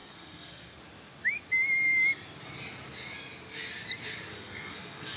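African grey parrot whistling: a short upward chirp, then one loud steady whistle lasting about half a second, followed by a few fainter chirps and whistles.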